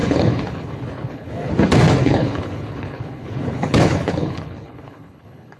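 Aerial firework shells bursting: three loud booms about two seconds apart, each trailing off, with the sound fading away near the end.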